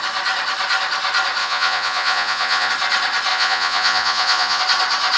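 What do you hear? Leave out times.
Märklin H0 model trains running on the layout: a steady rasping rumble of wheels and motors on the track, with a fast, even pulsing.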